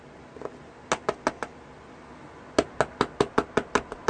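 Small plastic housing of an HO-scale pancake motor tapped against the workbench to knock out a carbon brush that stays stuck. There are a few sharp taps about a second in, then a quicker run of about ten taps near the end.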